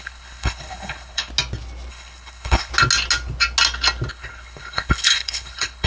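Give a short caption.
Small metal parts of a Signatrol Model 30 electromechanical light chaser clinking and knocking as its steel frame, shaft and cams are fitted back together by hand: irregular light taps and clinks with a brief ring, in small clusters.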